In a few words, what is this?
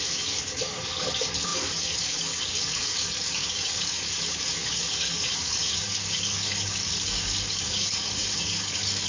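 shower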